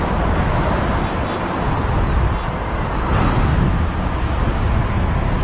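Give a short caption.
Wind rushing and buffeting on a GoPro action camera's microphone during a low paraglider glide, mixed with road traffic from the highway below.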